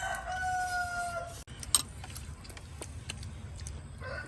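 A rooster crowing: one long held call that trails off about one and a half seconds in, and another crow starting near the end. Between them come a sharp click, the loudest moment, and a few small clicks.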